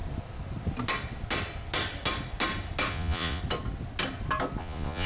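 Hammer striking the steel hub and steering knuckle of a Suzuki Multicab's front wheel, about eleven sharp, even blows at roughly three a second starting about a second in, each with a short metallic ring. The blows are driving out the front hub bearing, which is worn and noisy when the vehicle runs at speed.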